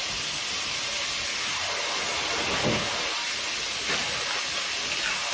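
Shrimp frying in oil in a pot on a gas stove, a steady sizzle.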